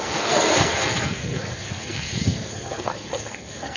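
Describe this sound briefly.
Small waves washing in and out on a pebble shore.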